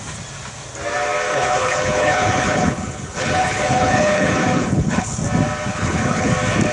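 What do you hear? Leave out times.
Strasburg Rail Road No. 90, a 2-10-0 steam locomotive, sounding its steam whistle in three blasts, the last the longest, over the low rumble of the train running on the rails.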